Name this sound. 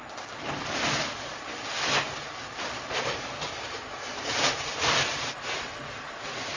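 shovel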